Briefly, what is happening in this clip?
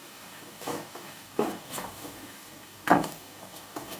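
Hands kneading Danish pastry dough in a glass mixing bowl: irregular squishes and soft knocks of the bowl on the countertop, about nine in all.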